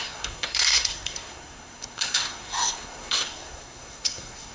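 Light clicks and clinks of measuring spoons knocking against small dishes and containers as dry ingredients are measured out, a handful of separate taps with the sharpest about a second in.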